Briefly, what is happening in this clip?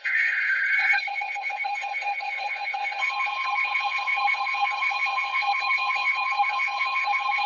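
Midland NOAA weather alert radio receiving a tornado warning. Two short bursts of buzzing SAME header data come first.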